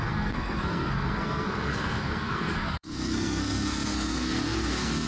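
Street traffic noise, a steady hum of cars. It cuts off abruptly about three seconds in and comes back straight after.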